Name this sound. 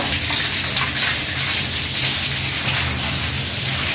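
water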